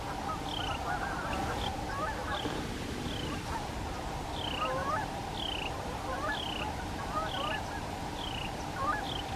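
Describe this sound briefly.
A chorus of waterfowl calls from a large flock.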